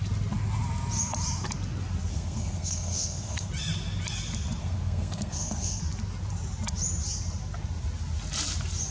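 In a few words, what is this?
baby monkey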